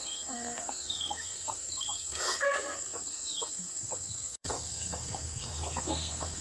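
Chickens in the yard: short, high, falling peeps about once a second, with one louder call near two and a half seconds in.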